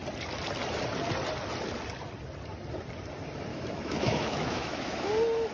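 Seawater surging and washing over shoreline rocks close to the microphone, swelling about three and a half seconds in. Near the end a steady held tone sounds for about a second.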